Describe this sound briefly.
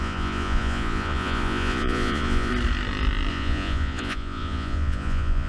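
Beta 300RR two-stroke dirt bike engine under way on a trail ride, its pitch rising and falling over and over with the throttle.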